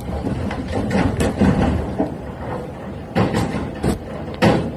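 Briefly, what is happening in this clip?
White chinchilla nibbling a piece of food held in its front paws: faint, irregular crunching clicks.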